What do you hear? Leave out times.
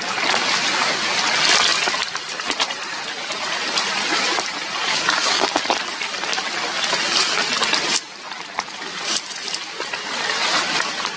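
Steady rain falling on leaves, with many small drop ticks scattered through it.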